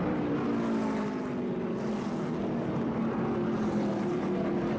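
NASCAR Sprint Cup stock cars' V8 engines running together in a steady drone, their pitch sliding slowly up and down.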